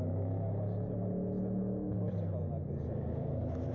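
A man's voice speaking close to the microphone, then rustling and knocking from a hand handling the camera near the end.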